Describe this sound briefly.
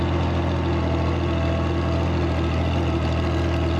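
IH Farmall 460 tractor engine running steadily.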